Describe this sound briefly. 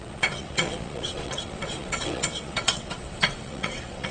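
Battered tempeh frying in hot oil in a wok, with a steady sizzle.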